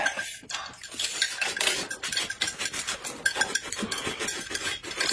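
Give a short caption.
Chopsticks clicking and scraping against plates in quick, irregular strokes, mixed with the handling of food being picked up and wrapped in a soft flatbread.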